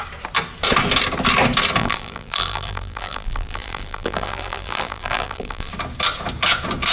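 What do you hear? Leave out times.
Hand ratchet wrench clicking in repeated clusters as it turns the 13 mm bolt holding the brake line bracket to the car's frame.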